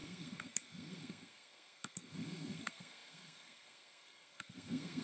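X-Carve CNC router's stepper motors jogging the carriage in about five short moves. Each move is a whine that rises then falls in pitch as the axis speeds up and slows down, with the longest about two seconds in. Sharp clicks fall between and at the start of the moves.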